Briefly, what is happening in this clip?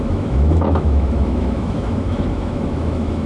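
Vehicle driving on a sandy dirt track, heard from inside the cab: a steady low rumble of engine and tyres.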